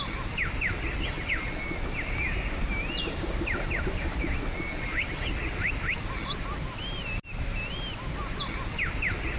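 Rainforest birds calling with quick whistled notes and sweeping chirps, over a steady high-pitched drone of insects and a low rumble. The sound breaks off sharply for an instant about seven seconds in.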